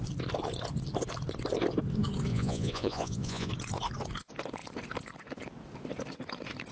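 Close-up crunching and chewing of candy, ASMR-style, a dense wet crackle; after a cut just before four and a half seconds in it goes on quieter.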